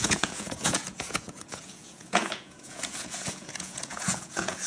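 Paper leaflets and a printed manual being handled: irregular rustling, flicking and light clicks of paper, with one louder rustle about two and a half seconds in.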